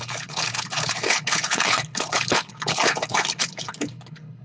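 Clear plastic wrapper of a trading card pack being torn open and crumpled by hand: a dense run of crinkling and crackling that stops shortly before the end.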